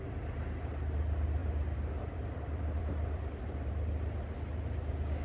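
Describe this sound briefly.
Diesel engines of a Rhine container pushed convoy running as it passes.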